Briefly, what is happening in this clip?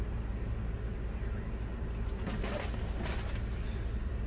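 Cardboard boxes of baby wipes knocking and thudding as they are loaded into the back of a van.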